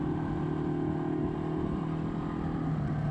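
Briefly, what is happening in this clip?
Motorcycle engine running under way, heard from on board the bike, over a steady rush of road noise.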